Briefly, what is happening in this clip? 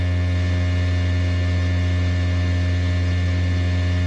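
Steady electrical hum of an egg incubator, a constant low drone with many steady overtones and no change in level.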